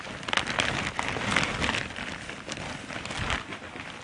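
A thin plastic sack crinkling and rustling as a hand rummages through the clothes inside it, with fabric swishing; a dense crackle, loudest in the first half.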